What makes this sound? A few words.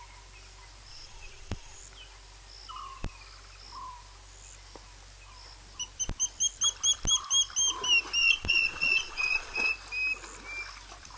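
birds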